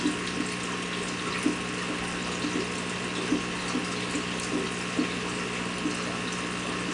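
Steady running and splashing water with a constant pump hum from aquarium filtration, with faint small clicks scattered through it.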